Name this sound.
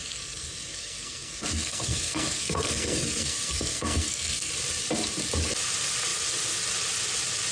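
frying pot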